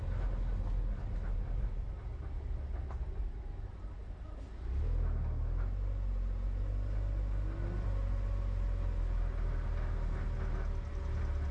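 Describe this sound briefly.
A vehicle's engine and road noise during a drive: a steady low rumble with a held engine note.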